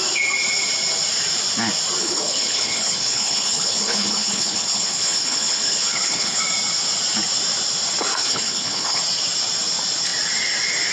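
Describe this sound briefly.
Steady, high-pitched drone of an insect chorus.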